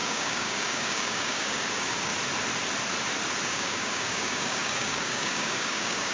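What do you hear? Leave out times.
Small waterfalls and cascading water rushing steadily.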